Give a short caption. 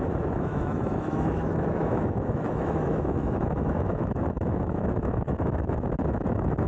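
Several two-stroke racing kart engines running hard at once, a high buzz whose pitch rises and falls as the karts accelerate and lift off.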